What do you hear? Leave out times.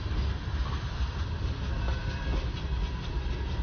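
A freight train's tank cars and hopper cars rolling past: a steady rumble of steel wheels on the rails, with scattered clacks as the wheels cross rail joints.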